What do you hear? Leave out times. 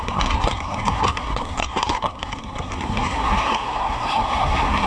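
Kona Process 134 mountain bike riding down a dry dirt trail: a steady rumble of tyres on dirt and wind on the microphone, with many small knocks and rattles from the bike as it rolls over rough ground.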